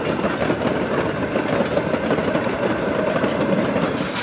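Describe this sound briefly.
Durango & Silverton narrow-gauge passenger coaches rolling past: a steady rumble with wheels clicking over the rail joints.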